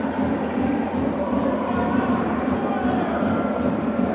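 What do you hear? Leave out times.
Court sound of a women's basketball game in an arena: the ball bouncing on the hardwood under a steady noise of crowd voices.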